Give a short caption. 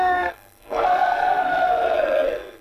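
Soldiers shouting together: a long held call.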